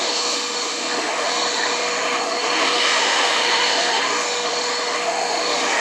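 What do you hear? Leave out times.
Vacuum cleaner running with a steady whine, its hose sucking packed dust and lint out of a refrigerator's clogged condenser coil.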